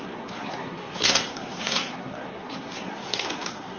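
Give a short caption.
Pens and paper being handled: about five short, scratchy rustles and taps over a steady background hiss.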